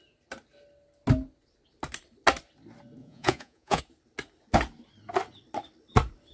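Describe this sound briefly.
Machete chopping and splitting green bamboo poles.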